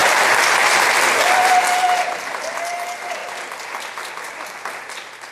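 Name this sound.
applause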